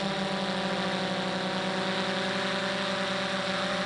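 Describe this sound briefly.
DJI Phantom 1 quadcopter's four brushless motors and propellers whining, heard close up from the on-board camera, the pitch rising and falling as the throttle changes while it flies.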